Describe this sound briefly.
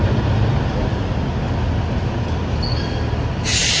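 Street traffic: vehicles passing on a cobblestone street.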